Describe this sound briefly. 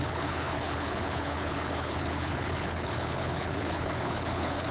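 Steady engine and road drone inside a truck cab, with a strong low hum, as the truck descends a mountain downgrade at about 45 mph.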